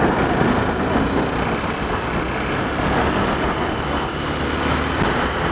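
Motorcycle running along the road, a steady engine sound mixed with wind and road noise on the bike-mounted camera's microphone.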